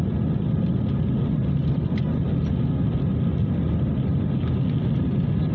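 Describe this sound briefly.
Steady cabin noise of an Airbus A320-family airliner climbing out after takeoff: a deep, even rumble of the jet engines and rushing air, heard from inside the cabin.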